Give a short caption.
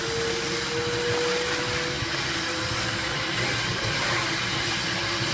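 GreenBlue GB161 bubble wrap machine running as it inflates and seals film: a steady airy hiss with a faint motor tone that slowly rises in pitch.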